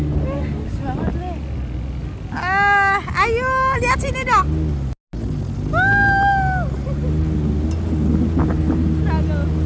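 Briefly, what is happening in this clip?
A jeep's engine runs steadily while riding over beach sand.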